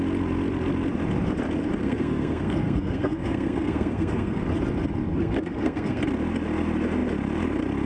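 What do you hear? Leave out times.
Kawasaki KLR650 single-cylinder four-stroke engine of an off-road buggy running hard under way on a dirt track, its revs rising and falling with the throttle.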